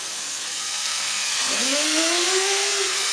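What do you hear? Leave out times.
Ground turkey frying in a hot skillet with a steady hiss. The hiss grows louder as marinara sauce is poured into the pan.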